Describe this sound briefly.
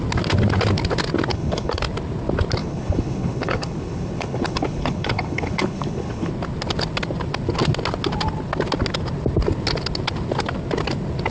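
Thin wooden jigsaw puzzle pieces being handled: quick, irregular clicks and taps as they are picked up, pressed into place and slid across the table surface, with faint shuffling between.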